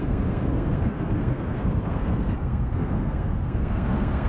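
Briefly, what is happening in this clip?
Wind buffeting a GoPro's microphone during a fast ski descent at about 45 km/h, a steady rumble with fluctuating gusts, mixed with the hiss of skis running over groomed snow.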